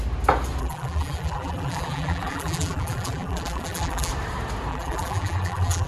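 Steady low rumble of road traffic, with scattered light clicks and one short falling chirp about half a second in.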